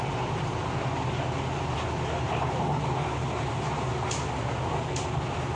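MTR East Rail line R-Train, a Hyundai Rotem electric multiple unit, running along the line: a steady rumble of wheels on rail and traction equipment. Two short sharp clicks about a second apart come a little past the middle.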